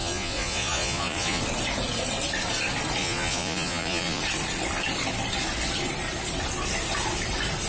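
Molasses diluted in water pouring steadily from an upturned plastic bottle into a plastic jerrycan, a continuous splashing stream of liquid.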